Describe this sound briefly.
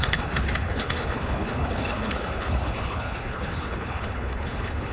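Riding a bicycle along a street: a steady low rumble of wind and road noise.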